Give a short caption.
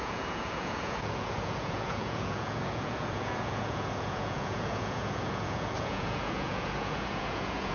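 Steady city street traffic noise.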